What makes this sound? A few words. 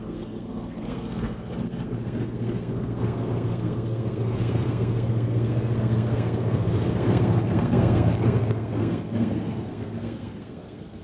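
diesel locomotive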